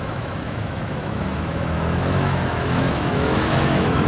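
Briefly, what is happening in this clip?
Steady city street traffic with engines running.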